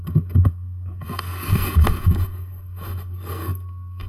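Computer keyboard being typed on: a quick run of keystrokes in the first second, then a single loud key strike about two seconds in as the message is sent. Two stretches of hiss come and go between about one and four seconds, over a steady low hum.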